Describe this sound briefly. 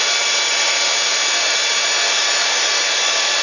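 Craft heat gun blowing steadily, its fan motor adding a steady whine of several fixed tones.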